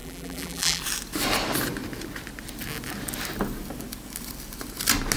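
Metal tweezers clicking and paper rustling as a sticker is peeled back up off a planner page. There is one sharp click about half a second in and another near the end, with light rustling between them.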